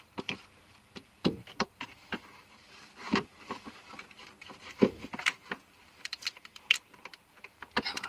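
Hand tools and metal engine parts clinking and knocking: scattered short clicks at an irregular pace, bunching into a quick run of clicks about two-thirds of the way through.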